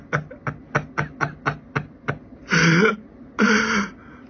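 A person laughing: a run of short chuckles, about four a second, then two louder breathy bursts like coughing laughs near the end.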